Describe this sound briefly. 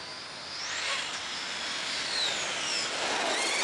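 Brushless-converted Robitronic Mantis RC truggy, its Neu 1515 electric motor and drivetrain whining, the pitch sweeping up and down as it accelerates and slows on tarmac, with tyre noise.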